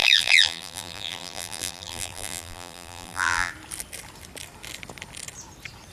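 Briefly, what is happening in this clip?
Green parakeet calling.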